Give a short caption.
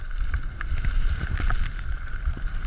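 Mountain bike descending a rough, muddy forest trail, heard from a bike- or helmet-mounted action camera: wind buffeting the microphone, tyres on dirt, and frequent rattles and knocks from the bike over bumps, over a steady high buzz.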